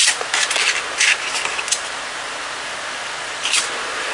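Stiff cardstock message cards being handled: a quick run of short papery rustles and taps in the first two seconds as a card is slid off the stack and set down, then one more soft tap near the end.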